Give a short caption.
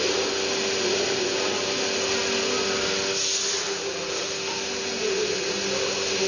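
Steady machine hum from the CNC router.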